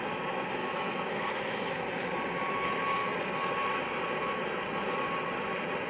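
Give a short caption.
Oxy-fuel torch flame burning steadily with an even rushing hiss, heating cement silver powder in a melting dish.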